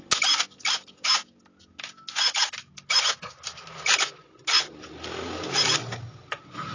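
Bolts of a Honda Supra 125's magneto cover being undone with a cordless drill and socket: a string of sharp clicks and metallic taps as the socket and bolts are handled, with the drill's motor running briefly about four and a half seconds in and again near the end.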